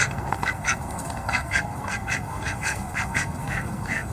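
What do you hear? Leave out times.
Poultry beaks pecking mealworms out of a plastic tub.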